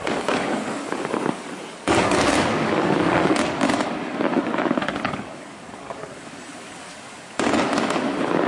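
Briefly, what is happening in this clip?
Aerial firework shells bursting in a display.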